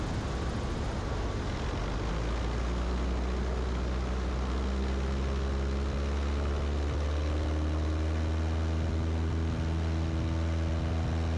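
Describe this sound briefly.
180 hp Cessna 172's engine and propeller running in flight, heard from a wing-strut camera: a heavy, even rush of airflow.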